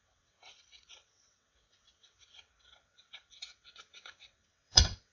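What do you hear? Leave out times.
A pink plastic tool scraping and crumbling pressed eyeshadow and powder out of a plastic makeup compact. Light scratching comes first.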